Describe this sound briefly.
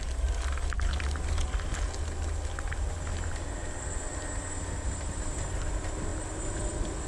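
Segway Ninebot ES1 electric kick scooter ridden along a street: steady wind rush over the camera microphone with a heavy low rumble, road noise from the small wheels, a faint high whine, and a few light rattles.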